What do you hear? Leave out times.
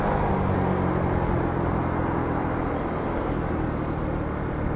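Motor scooter riding on a city road: engine hum with wind noise on the microphone, the engine note dropping and the sound slowly fading as the scooter slows.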